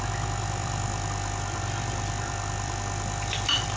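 Steady low hum, with a short cluster of light clicks near the end and a few fainter ticks just after.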